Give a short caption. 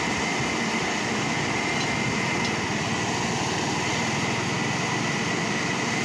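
JCB backhoe loader's diesel engine running steadily.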